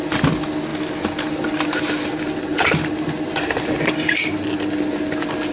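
Cast-iron pot of goulash boiling hard on a gas hob, bubbling with many small scattered pops over a steady hum. Two sharper clicks come about two and a half and four and a half seconds in.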